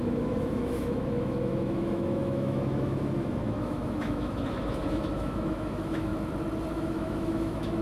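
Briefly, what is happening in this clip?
Mercedes-Benz Citaro G bus under way, its ZF Ecomat 6HP automatic gearbox whining loudly in fifth and sixth gear over the OM457 diesel engine. The several whine tones slowly rise and fall with road speed.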